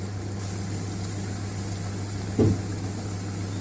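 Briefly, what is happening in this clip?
Thick lentil dhal bubbling at a near boil in a pan on a gas hob, over a steady low hum, with a few sharp clicks.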